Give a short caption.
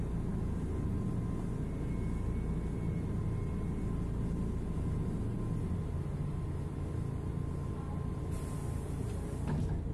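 Mercedes-Benz O-500MDA articulated bus's OM 457 LA inline-six diesel running steadily through its Voith automatic transmission.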